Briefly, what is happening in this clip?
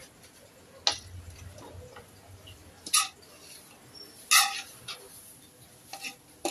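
A metal spatula scraping and knocking against a metal wok as the cooked filling is scraped out onto a plate.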